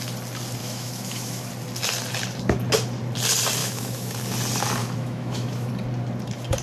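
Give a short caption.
Dry rice and beans being poured and shaken between plastic cups: a rustling, hissing patter of grains in repeated bursts of varying length, over a steady low hum.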